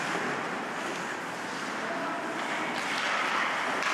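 Steady hiss of an ice hockey rink during play, skates scraping and carving the ice.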